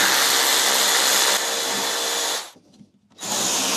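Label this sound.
cordless ratchet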